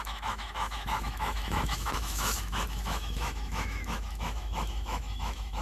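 Plott hound panting hard and steadily, several quick breaths a second, after a fight with a groundhog. A single sharp click about two seconds in.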